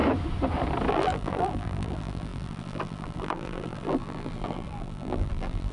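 Wind buffeting the microphone with a steady low rumble, over rustling and a few sharp clicks and knocks as a person climbs into a small helicopter's seat.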